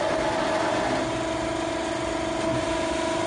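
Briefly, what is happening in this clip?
A 125-ton, 4-metre CNC hydraulic press brake running through repeated cycles: a steady hydraulic hum.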